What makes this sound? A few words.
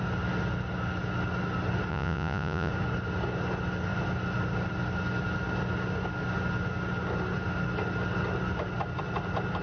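drilling rig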